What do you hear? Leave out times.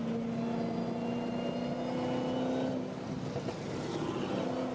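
Car engine accelerating through the gears.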